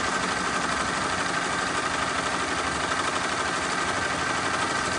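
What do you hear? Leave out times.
BESTSEW B-3620 fifteen-needle industrial embroidery machine stitching at speed: a steady, rapid mechanical clatter of the needle mechanism.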